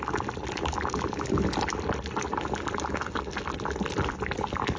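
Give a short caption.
Thick okra and lentil curry bubbling and popping at a simmer in a pot, with a wooden spoon stirring through it at times. A few louder pops or knocks stand out.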